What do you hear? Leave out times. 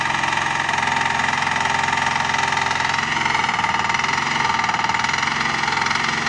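Engine of a small wheeled mini excavator running steadily while the bucket arm digs soil.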